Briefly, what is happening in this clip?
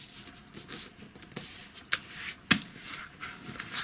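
A strip of thin paper handled, folded and creased by hand: repeated rustling, sliding and crinkling with sharp clicks, in uneven bursts.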